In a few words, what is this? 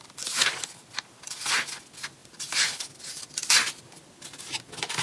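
planner pages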